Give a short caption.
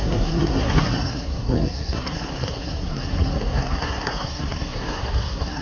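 Wind buffeting the camera microphone over the tyres of a hardtail Norco One25 dirt jump bike rolling fast down a dirt trail, with a few short knocks and rattles as it runs over bumps.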